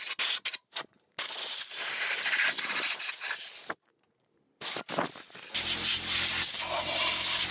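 Compressed air hissing from a shop air-hose nozzle as it blows dust out of a 3D printer. It starts with a few short blasts, then goes on in longer bursts of two to three seconds with a pause of about a second between them. A steady low hum joins in about halfway through.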